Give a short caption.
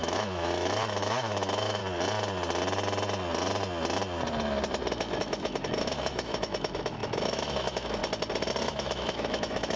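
A 50cc two-stroke motocross bike's engine running close to the microphone, its pitch rising and falling again and again as the throttle is blipped and eased off at low speed.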